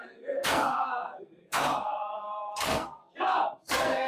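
Mourners beating their chests in unison in matam: a sharp collective slap about once a second, four in all, with a crowd of voices calling out between the beats.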